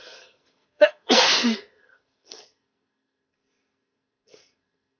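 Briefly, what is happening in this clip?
A person with a heavy head cold sneezing.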